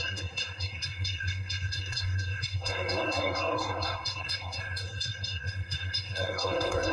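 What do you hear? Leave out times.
Horn of an approaching Norfolk Southern ES44AC diesel locomotive sounding three blasts.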